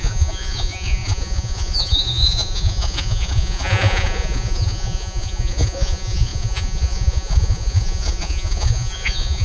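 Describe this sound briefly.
Outdoor forest ambience.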